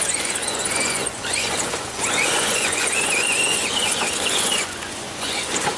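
Electric motor and gears of a radio-controlled scale crawler truck whining in several stretches, the pitch rising and falling as the throttle is worked on a gravel climb.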